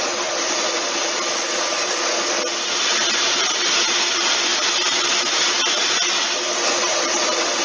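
Steady high turbine whine over a hiss, with a few faint clicks.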